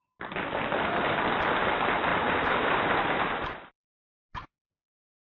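Loud rough noise coming over a video call from a participant's open microphone, lasting about three and a half seconds and stopping abruptly, then two short clicks about a second apart.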